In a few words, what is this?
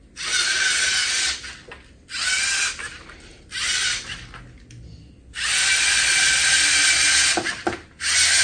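servo motor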